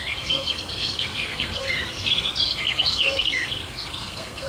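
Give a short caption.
Many small birds singing and chirping in overlapping calls throughout.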